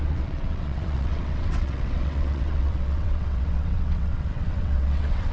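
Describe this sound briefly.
Jeep Wrangler Rubicon engine running at low revs as it crawls slowly up a rock slab: a steady deep rumble.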